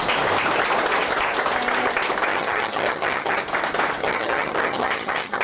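A group of people applauding, dense steady clapping.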